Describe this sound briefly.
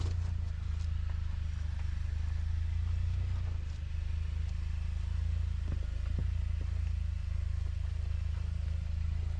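Jeep Wrangler Rubicon engine running steadily at low trail speed, with scattered clatter and scrapes from the rough off-road track.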